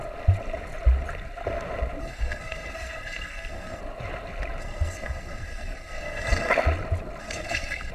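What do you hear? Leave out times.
Muffled underwater sound from a submerged camera.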